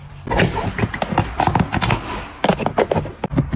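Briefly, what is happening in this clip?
Plastic interior trim panels being prised off.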